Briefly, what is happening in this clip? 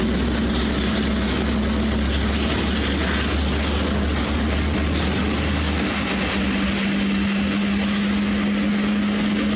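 Boeing 777-300ER's twin GE90 turbofan engines running at taxi power as the airliner taxis past and turns toward its stand: a loud, steady jet roar.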